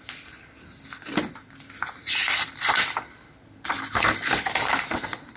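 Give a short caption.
Paper leaflets and card packaging being handled: rustling, sliding and flipping of pages in irregular bursts with short pauses.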